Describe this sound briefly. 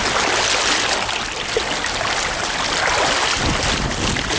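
Rushing river water and splashing as a person wades waist-deep against a strong current.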